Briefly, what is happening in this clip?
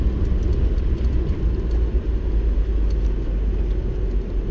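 Off-road vehicle driving on a rough dirt track: a steady low rumble of engine and tyres, with scattered light rattles and clicks.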